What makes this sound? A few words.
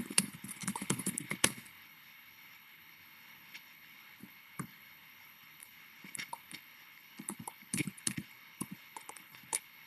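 clicking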